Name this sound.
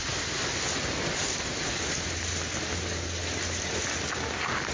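cat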